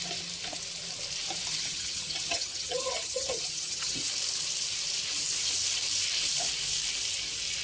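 Ground spice paste sizzling steadily in hot oil in a wok as it is spooned in from a jar and stirred, with a few light clicks of the metal spoon.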